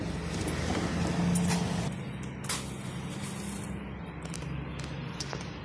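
A motor vehicle's engine running steadily, swelling to its loudest about a second in and then easing off, with a few short sharp knocks over it.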